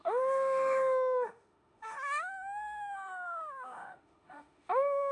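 Very young husky puppy howling three times: a steady high howl, then a longer one that rises and falls, then a short one near the end.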